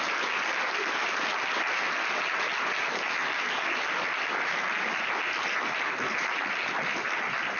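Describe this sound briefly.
Audience applauding.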